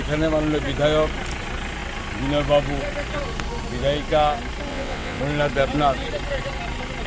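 A man speaking in Bengali without pause, over a steady low engine-like rumble.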